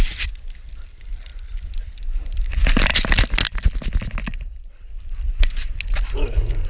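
Rumbling, scraping handling noise from an action camera strapped to a husky as it runs and plays in snow: fur and snow rub against the microphone, with a loud scratchy stretch about two and a half to three and a half seconds in. Near the end comes a short low grumble from a dog.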